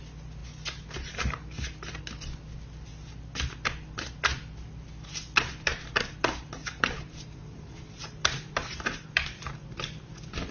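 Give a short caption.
A deck of tarot cards being shuffled by hand: many quick papery card clicks and flicks in irregular clusters, pausing briefly between runs.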